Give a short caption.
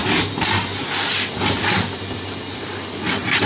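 Sewing-machine needles in a circle cutter scraping round a sunmica laminate sheet to score out a circle, in uneven rasping strokes with a few louder ones.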